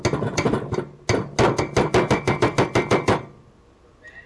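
A metal spoon tapping and scraping rapidly against a steel measuring spoon over a stainless steel pot to knock a tablespoon of butter loose, making a fast run of ringing metallic clinks. The clinks are uneven at first, then steady at about six a second, and stop about three and a half seconds in.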